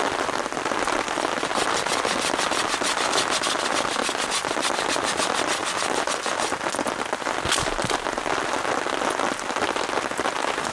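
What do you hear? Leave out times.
Rain falling on a tarp shelter overhead, a dense, steady patter of drops.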